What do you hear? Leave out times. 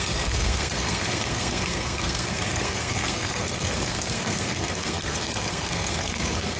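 Oil sizzling steadily around pasta-and-vegetable patties shallow-frying in a nonstick pan, with light clicks from a metal spoon and fork pressing and turning them.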